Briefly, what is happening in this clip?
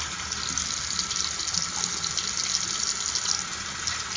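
Bathroom sink faucet running a steady stream of water into the basin.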